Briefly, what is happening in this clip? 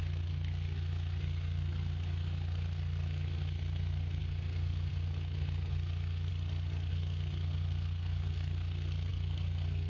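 Single-engine high-wing light aircraft's piston engine and propeller running steadily at low power, with a deep, even drone and no change in pitch.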